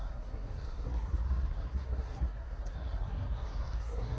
all the mornings of the ... - apr 16 2013 tue
Maribor, Slovenia